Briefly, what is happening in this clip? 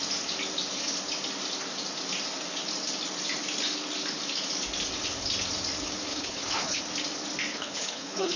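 Food sizzling and crackling in hot oil in frying pans, a steady hiss dotted with small pops, over a low steady hum.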